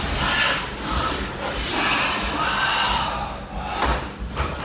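Karate students drilling strikes in unison: sharp exhalations and the rustle of gi fabric, with a short sharp knock about three and a half seconds in.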